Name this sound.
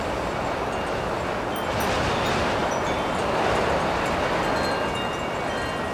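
wind chime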